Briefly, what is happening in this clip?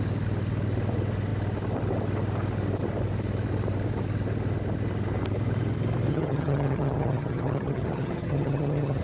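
2017 Triumph Bonneville T120's 1200 cc parallel-twin engine running steadily as the motorcycle rides through town, heard under heavy wind buffeting on the phone's microphone.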